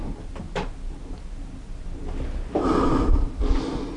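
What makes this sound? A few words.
breath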